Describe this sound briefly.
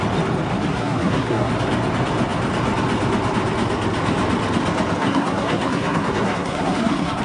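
TU4 narrow-gauge diesel locomotive's V12 diesel engine running steadily as it pulls a passenger car away.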